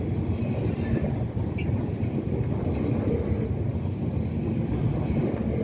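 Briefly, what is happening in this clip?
Container wagons of an intermodal freight train passing at speed: a steady rumble and clatter of wheels on the rails.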